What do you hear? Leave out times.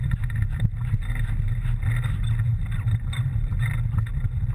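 Mountain bike riding down a rough trail: a steady low wind rumble on the microphone, with frequent clicks and rattles.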